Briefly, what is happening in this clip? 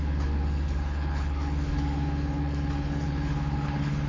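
Sailboat's inboard engine running steadily under way, a loud low hum with a fine even pulse, heard from inside the cabin.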